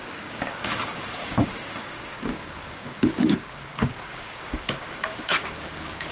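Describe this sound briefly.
Kitchen food-prep sounds: a knife knocking and scraping on a wooden chopping board.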